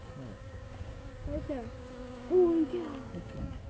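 Yellow jackets buzzing as they fly in and out close to a ground nest entrance, their hums rising and falling in pitch as each one passes. One passes loudest about two and a half seconds in.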